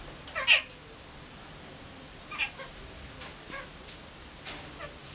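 Cockatiel giving a handful of short calls that fall in pitch while having its head scratched, the loudest about half a second in.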